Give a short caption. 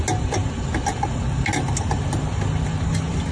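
Small clicks and knocks of a headlight bulb and its wire spring clip being worked into the plastic back of a Honda CR-V headlight housing as the bulb is fitted.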